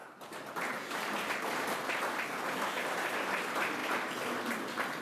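Audience applauding, many hands clapping; the applause swells over the first second and then holds steady.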